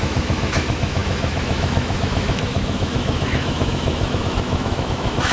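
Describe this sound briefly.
Steam engine of a steam-powered sawmill running with a steady, rapid rhythmic rumble.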